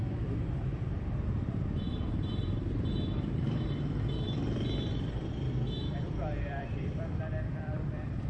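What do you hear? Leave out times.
Motorbike engines idling and passing close by in a narrow street, a steady low hum.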